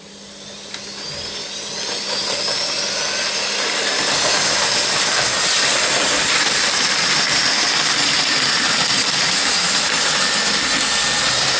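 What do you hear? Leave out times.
Model railway steam locomotive and its coaches running on the track: the steady whir of the small electric motor and the rumble and clicking of wheels over the rails.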